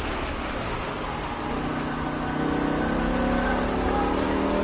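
BMW M5's V10 engine heard from inside the cabin, pulling through a track corner, its note rising steadily from about one and a half seconds in.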